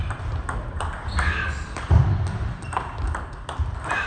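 Table tennis balls clicking off bats and bouncing on the table during forehand practice, a quick, irregular run of sharp clicks with more clicks from other tables in the hall. A few short high squeaks come in between.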